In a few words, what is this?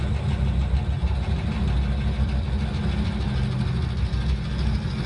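lathe drilling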